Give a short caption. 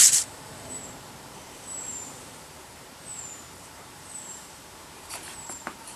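Hand scuffing of a plastic pickguard sheet with abrasive paper.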